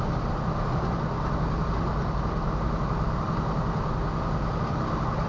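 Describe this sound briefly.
Mercedes-Benz Unimog's diesel engine running steadily as the truck rolls slowly along a dirt road, with low rumble from the drivetrain and tyres.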